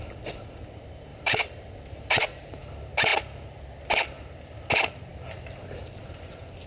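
Airsoft rifle firing five single shots, evenly spaced a bit under a second apart, each a short sharp crack.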